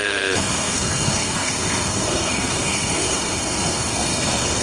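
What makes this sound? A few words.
farm animal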